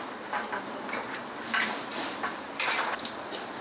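Light, scattered clinks and knocks of a metal chain and a wooden shoulder yoke being handled, about half a dozen small sharp clicks over a few seconds.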